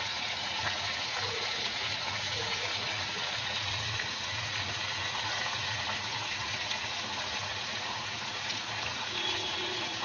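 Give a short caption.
Chicken intestines and meat frying in hot oil in a wok: a steady sizzle, with a few light clicks of a metal spatula against the pan.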